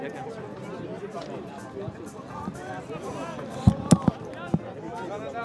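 Voices of players and spectators chattering at a sports field, with four sharp thumps in quick succession about three and a half seconds in.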